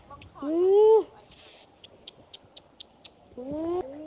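A boy's voice calling out in a long rising-and-falling call about a second in, followed by a run of sharp clicks at about four a second, and another call beginning near the end.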